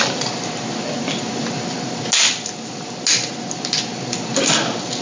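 Crab leg shells cracked and snapped apart by hand: a loud sharp crack about two seconds in, a second about a second later, and a few softer shell clicks around them.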